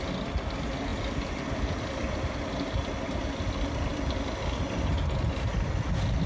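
Continuous band sealing machine running: its drive motor, conveyor belt and sealing bands make a steady mechanical hum.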